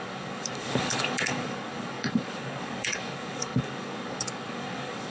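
Scattered, fairly quiet clicks and taps of a computer keyboard and mouse, about a dozen between a half and four and a half seconds in, over a faint hiss.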